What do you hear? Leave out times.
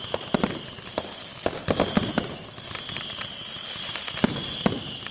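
Fireworks going off in rapid succession: a dense run of bangs and pops over continuous crackling.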